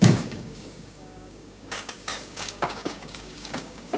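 A wooden door slams shut once, sharply, about a quarter of a second in. From about two seconds on come a run of small knocks and clicks.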